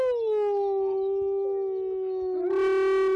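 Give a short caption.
A wolf howling.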